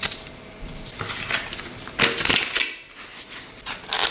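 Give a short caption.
MRE ration packaging being handled on a table: foil pouches and a cardboard box crinkling and rustling, with scattered clicks and taps.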